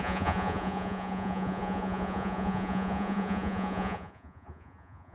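Hotpoint NSWR843C washing machine running for about four seconds near the end of its cycle. It is a steady machine hum with a rushing noise on top, and it starts and cuts off abruptly.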